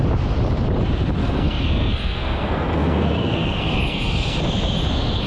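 Indoor rental go-kart running at speed, heard from the driver's seat: a steady, loud drive noise with a high hiss that swells and fades twice.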